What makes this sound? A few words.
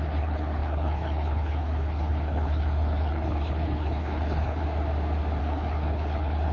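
train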